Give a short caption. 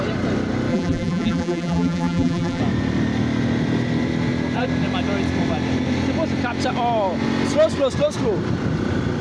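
A motor vehicle engine running with its pitch slowly rising and falling as it changes speed, over indistinct voices.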